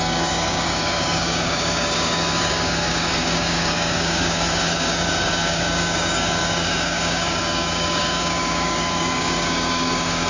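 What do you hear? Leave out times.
Steady drone and whine of a Caterpillar track tractor pulling a Bourgault 3225 air cart and fertilizer applicator, running without a break.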